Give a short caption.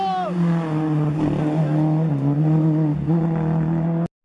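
Rally-prepared hatchback engines, Peugeot 205s among them, revving hard through tight hillclimb corners. The pitch climbs and drops over and over with lifts and gear changes, with some tyre squeal. The sound cuts abruptly several times from one car to the next.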